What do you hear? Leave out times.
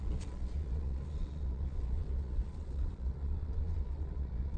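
Steady low rumble of a car's engine and tyres at crawling speed, heard from inside the cabin, with a few faint clicks.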